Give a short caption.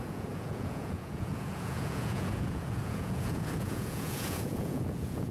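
Ocean surf breaking and washing over granite boulders.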